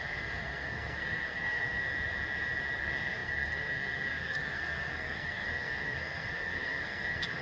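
A steady high-pitched chorus of night insects, most likely crickets, droning continuously over a faint hiss, with a couple of faint clicks near the end.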